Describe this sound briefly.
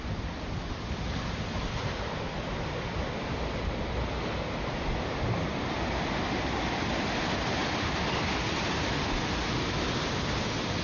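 Ocean surf washing in, with wind rumbling on the microphone.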